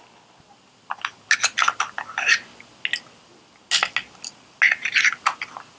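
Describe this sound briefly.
Small wooden puzzle-box pieces clicking and knocking against each other and the stone slab as they are handled and fitted back into the box.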